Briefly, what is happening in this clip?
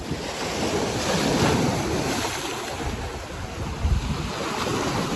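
Ocean surf.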